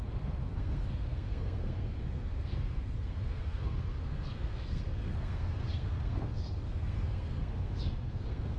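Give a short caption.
A car driving slowly along a narrow lane: a steady low rumble of wind buffeting a suction-mounted microphone, mixed with tyre and engine noise.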